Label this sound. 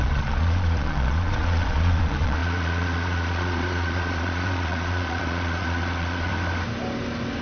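boat motor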